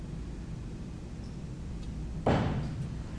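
Two throwing axes striking wooden board targets about a second apart, each a sharp thud with a short ring-off.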